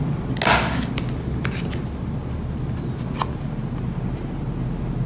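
A tarot card flipped and set down with one sharp snap about half a second in, followed by a few faint ticks of cards being handled.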